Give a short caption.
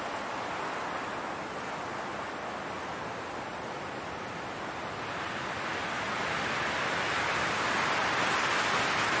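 Wind blowing through a field of grass and flowers.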